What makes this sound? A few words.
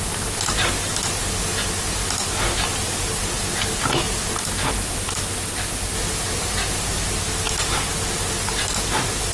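computer mouse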